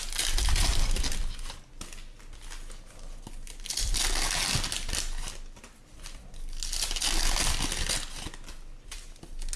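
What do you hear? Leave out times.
Foil wrappers of 2020 Panini Contenders Football card packs being torn open and crinkled by hand.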